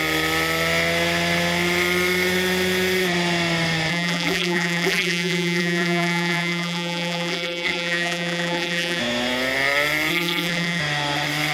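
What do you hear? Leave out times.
Aprilia RS125 two-stroke single-cylinder engine, fitted with an HTM Racing 144cc kit, at full race revs on track. The revs climb and fall repeatedly as the bike brakes, changes down and accelerates through the gears.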